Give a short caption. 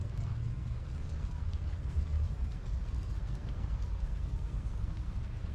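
Rain falling, an even patter with scattered drop ticks, over a steady low rumble.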